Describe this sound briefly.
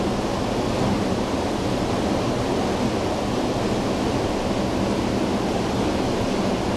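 Steady, even rushing roar of a hydroelectric powerhouse, like running water, with no breaks or strokes.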